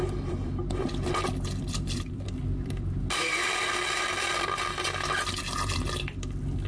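VacuFlush marine toilet sucking air past its worn bowl seal: a low hum, then a sudden hissing suck about three seconds in, with the water at the bowl outlet bubbling. The air leak shows the bowl gasket needs to be replaced.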